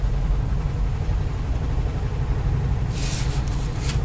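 Washing machine on its spin cycle, a steady low rumble throughout. About three seconds in, a brief scratchy rustle as a sheet of paper is slid round on a table.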